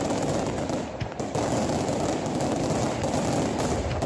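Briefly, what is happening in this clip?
Aerial firework shells launching and bursting in rapid, continuous succession: a dense, unbroken barrage of bangs and crackle with no pause between reports.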